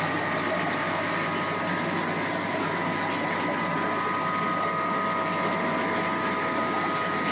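Aquarium pump and circulating water: a steady hum over an even wash of water noise.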